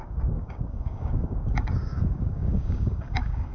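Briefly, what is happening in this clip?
Wind buffeting the camera's microphone: a low rumble that swells and dips, with scattered short clicks.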